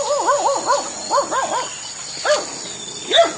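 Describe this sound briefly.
A steady, high chirring of insects runs throughout.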